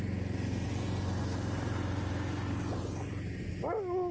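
A ride-on lawn mower's engine running steadily. Near the end, a husky-type dog gives a long howl that swoops up sharply and then holds its pitch, sagging slightly.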